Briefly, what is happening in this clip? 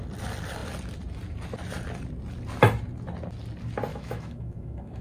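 Paper mailer and plastic wrapping being handled: kraft paper rustling and clear plastic wrap crinkling as wrapped items are pulled out of the package.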